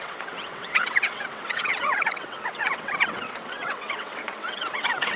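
Small birds chirping and twittering, many short overlapping calls.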